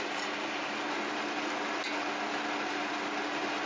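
A pot of coconut curry simmering, heard as a steady hiss with a low hum underneath. Two light clicks of utensils against the pot as the vegetables go in.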